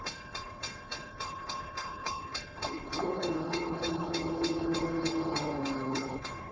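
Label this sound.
crossing bell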